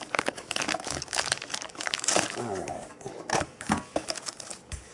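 Foil trading-card pack wrapper crinkling and tearing as it is opened by hand, a dense, irregular run of crackles and rustles.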